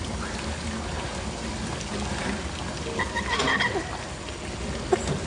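Steady low rumble of a flooded valve room with water trickling, and a short cluster of creaky sounds about three and a half seconds in as valves are turned by hand.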